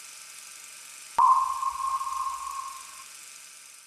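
A single sonar-style ping about one and a half seconds in: one sharp tone that rings and fades over about two seconds, over a steady faint hiss.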